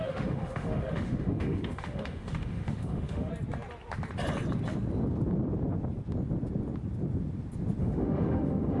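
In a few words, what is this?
voices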